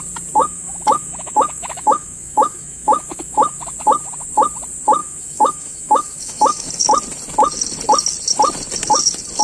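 White-breasted waterhen (ruak-ruak) calls: a short, downward-sliding note repeated evenly about twice a second.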